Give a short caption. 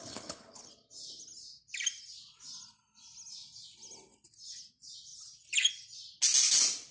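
Budgerigars chirping and chattering in many quick, short calls, with a few louder rustling bursts.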